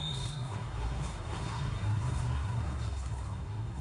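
A steady low rumble that grows louder about a second in, with a faint steady hum above it and a brief high chirp at the very start.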